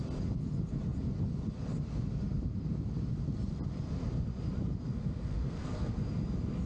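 Steady low rumble of a vehicle travelling along a road, with wind buffeting the microphone.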